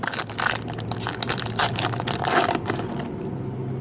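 Foil Topps trading-card pack wrapper crinkling and tearing as it is ripped open and crumpled by hand, a dense run of crackles lasting about three seconds.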